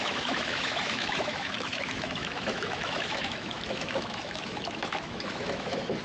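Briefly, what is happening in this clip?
Choppy water sloshing and lapping around a kayak beside bridge pilings. A few sharp clicks or knocks from gear being handled stand out.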